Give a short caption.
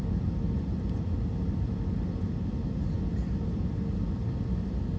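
Airbus A320 cabin noise from a window seat: a steady low rumble of engines and airflow.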